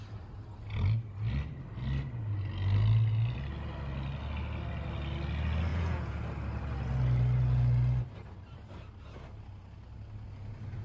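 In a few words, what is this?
dump truck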